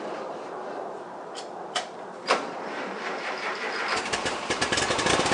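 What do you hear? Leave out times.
Ferguson TO30 tractor's four-cylinder petrol engine being started: a few sharp clicks and a stretch of cranking.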